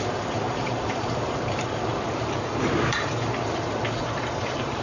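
Steady watery hiss with a low hum underneath, and a single sharp click a little after three seconds in.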